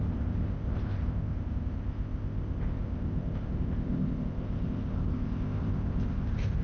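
Can-Am Defender side-by-side running as it drives slowly in toward the listener, its engine rumble growing louder from about halfway through as it approaches.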